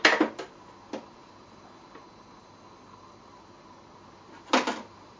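Short, sharp clattering knocks of hard objects: a quick cluster at the start, a single knock about a second in, and another quick cluster near the end.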